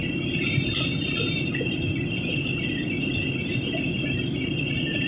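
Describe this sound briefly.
Steady airliner cabin noise on the approach to landing.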